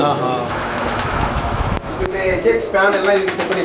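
Fantail pigeons cooing in a loft, with two sharp clicks about two seconds in.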